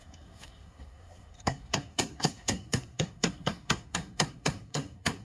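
Hand hammer rapidly striking a rusted steel fitting on a PD3751 Silversides bus's body, at about four blows a second, starting about one and a half seconds in. The blows are meant to drive out a stud rusted bigger than its hole.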